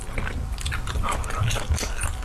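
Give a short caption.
Boiled crayfish shells being cracked, bitten and chewed: irregular sharp crunches and clicks, with wet mouth sounds in between.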